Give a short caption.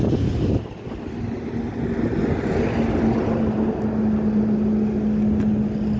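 Highway traffic noise: engines of passing lorries and cars running steadily.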